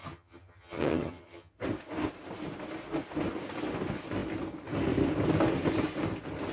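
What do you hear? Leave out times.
Vinyl of a deflating inflatable swim ring being squeezed and folded.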